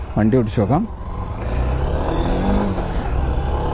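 Honda Unicorn 160 BS6's single-cylinder four-stroke engine and exhaust running under way, heard from the saddle. The engine note rises in pitch through the middle of the stretch.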